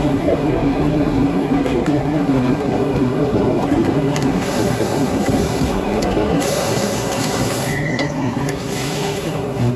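Konica Minolta multifunction printer running with a steady mechanical hum after a print job; a low tone in the hum stops shortly before the end. A few light clicks, one near the end.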